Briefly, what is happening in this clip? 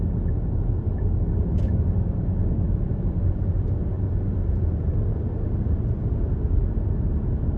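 Steady road and tyre noise of a car driving at highway speed, heard from inside the cabin: an even low rumble with a couple of faint ticks.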